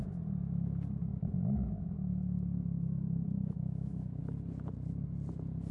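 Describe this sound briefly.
2021 Yamaha MT-09's 889 cc three-cylinder engine through a MIVV X-M5 full exhaust with the baffle in.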